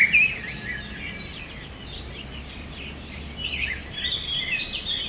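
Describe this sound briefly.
Wild birds chirping and singing, many short notes and quick rising and falling phrases overlapping, over a faint steady background hiss.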